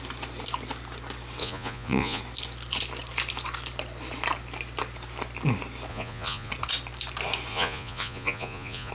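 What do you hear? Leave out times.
Close-miked chewing of crunchy fried food, an irregular run of sharp crunches and wet mouth clicks over a faint steady low hum.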